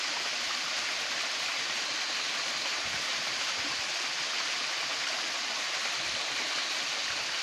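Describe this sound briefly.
Small stream splashing and rushing steadily down rock ledges in little cascades.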